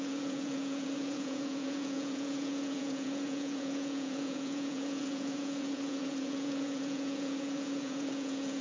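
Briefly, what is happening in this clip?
Ground beef, peppers and onions sizzling steadily on a steel griddle flat top, over a constant hum.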